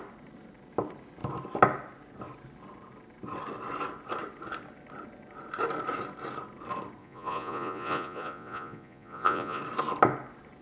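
The steel bolt and return spring of an Erma EMP-35 submachine gun being handled on a wooden table. A few sharp metal clicks come first, then several spells of rasping, scraping metal, and loud knocks near the end.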